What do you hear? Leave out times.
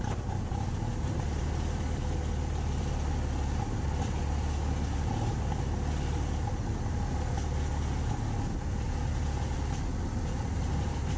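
BMW R 1200 C's boxer twin engine running steadily as the motorcycle cruises, with a low rumble under the rush of wind and road noise.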